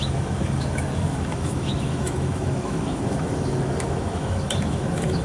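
A few faint, small metal clicks as hex nuts are threaded by hand onto the clutch pressure-plate studs, over a steady low hum.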